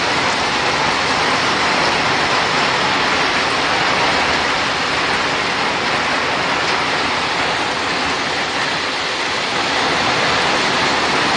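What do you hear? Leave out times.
Heavy rain pouring down steadily, a dense even hiss that swells and eases slightly.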